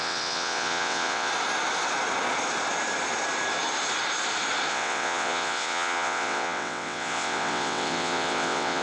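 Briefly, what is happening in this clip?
Airbus A320 jet engines running loud on the landing rollout, spoilers deployed as the airliner slows on the runway.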